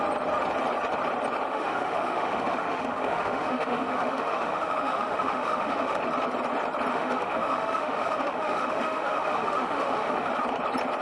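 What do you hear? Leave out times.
Six-cylinder speedway sedan engine heard from inside the cockpit, running at low speed after the race.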